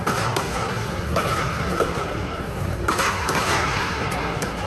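Pickleball paddles striking a hard plastic ball in a fast doubles rally: a run of sharp pocks, roughly one every half second to second, some ringing briefly in the hall. Fainter hits and a steady hubbub lie underneath.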